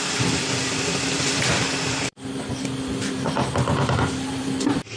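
Metal spoon clinking and scraping against an aluminium cooking pot while a curry is stirred, with a quick run of clinks a little past halfway, over a steady low hum.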